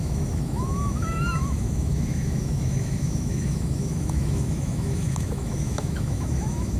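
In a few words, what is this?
monkey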